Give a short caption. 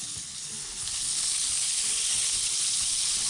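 Garlic-marinated cubed beef sizzling in a hot frying pan.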